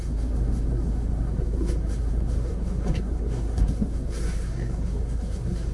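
Vehicle engine idling inside the van's cab: a steady, even low hum.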